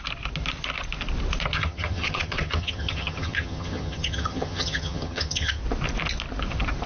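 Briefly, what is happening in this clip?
Close-up chewing of Haribo mini gummy bears, wet and squishy, mixed with the clicking of mechanical keyboard keys on brown switches.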